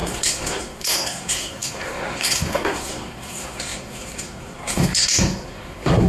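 A large dog's claws clicking and scrabbling on a bathtub and tile floor as it climbs out of the tub and back in, a series of sharp knocks with a heavier thump about four and a half seconds in and again near the end.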